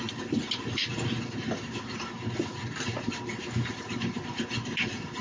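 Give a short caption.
Scattered light knocks and clicks as the wooden board panels of a box are handled and shifted.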